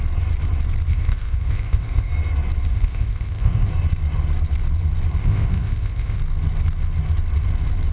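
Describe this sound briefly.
Mazda Miata's four-cylinder engine and road noise while driving: a steady deep rumble throughout.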